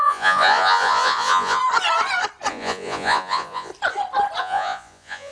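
Rose-ringed (Indian ringneck) parakeet chattering: rapid, high-pitched, wavering vocalising that runs almost without a break, with a brief pause about two and a half seconds in.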